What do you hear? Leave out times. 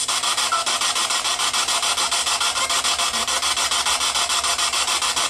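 Spirit box sweeping through radio stations: a loud, rapidly chopped hiss of radio static.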